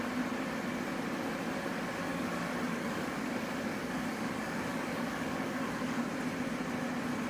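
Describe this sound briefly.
Metro train standing at an underground platform with a steady hum.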